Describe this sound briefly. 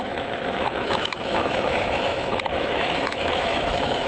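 Wheels of a downhill trike rolling on asphalt as it coasts down a road.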